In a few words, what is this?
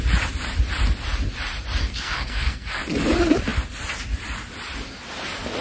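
mat rubbing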